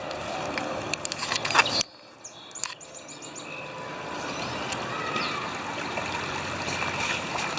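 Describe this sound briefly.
Outdoor creekside ambience.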